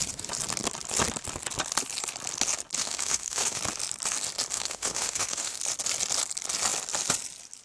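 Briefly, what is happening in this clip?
Cellophane shrink-wrap being torn and crinkled off a DVD case. A few scattered clicks of handling come first.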